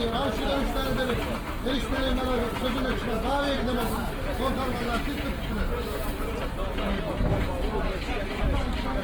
afternoon market ambience, looking for bread and olives. the sound of
thin plastic bags is everywhere.
(PCM D50, OKM2)
Berlin, Germany, 17 December 2013, 15:25